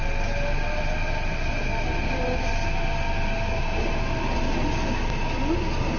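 Delhi Metro electric train running, heard from inside the carriage: a steady low rumble of wheels on track with several steady high electric tones over it.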